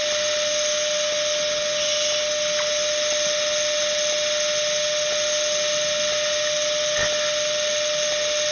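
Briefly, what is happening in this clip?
Sieg C6 metal lathe running steadily, turning a 30-degree taper on an aluminium bar: an even whine over a hiss, with a couple of faint ticks.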